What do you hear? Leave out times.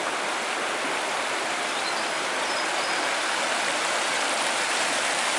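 Waterfall in the Dolgoch ravine.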